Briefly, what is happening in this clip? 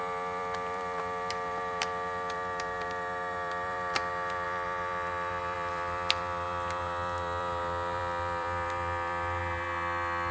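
Vacuum sealer's pump motor evacuating a bag of flour: two clicks.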